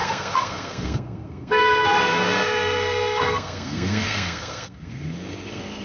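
A car horn sounds one long, steady blast about one and a half seconds in, lasting nearly two seconds. Around it a car engine rises and falls in pitch.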